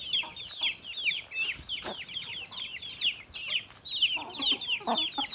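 Young guinea fowl keets and chicks peeping nonstop: a dense stream of short, high, falling peeps, several a second. Lower clucks join in about four seconds in.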